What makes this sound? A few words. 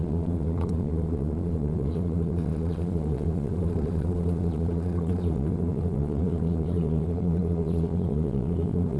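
engine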